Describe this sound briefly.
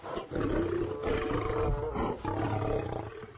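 A lion roaring.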